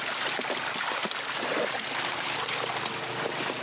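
Water rushing down a metal fish-stocking chute from a hatchery truck's tank, carrying live trout, with continual splashing and many small knocks and slaps as the fish slide through.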